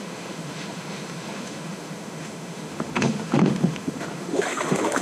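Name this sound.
kayak paddle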